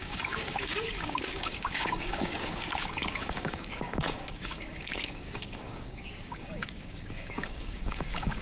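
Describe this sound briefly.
Catfish wriggling in a shallow puddle of mud and water: wet slapping and splashing, with many small clicks and trickles.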